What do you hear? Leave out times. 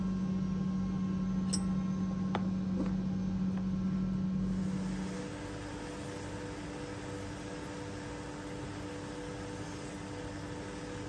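A belt sander running steadily, a low machine hum with a noisy sanding hiss, as the rim of a bent cedar-wood cup is held against the belt.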